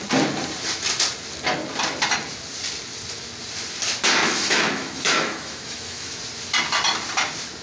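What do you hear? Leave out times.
Metal spoon scraping and clanking against a wok as stir-fried beans and potatoes are turned over, in short spells of quick strokes with quieter pauses between.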